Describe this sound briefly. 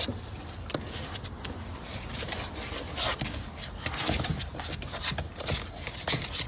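Golden retriever puppies' claws scratching and scrabbling at a cardboard box, a busy run of scratches with a few sharper knocks.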